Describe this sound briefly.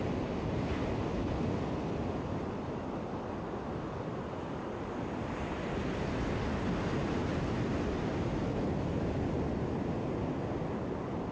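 Ocean surf breaking on a beach.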